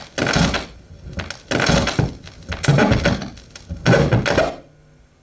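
Turntable stylus worked by hand on a spinning vinyl record, giving bursts of harsh scratchy noise about once a second, five in all, then stopping shortly before the end.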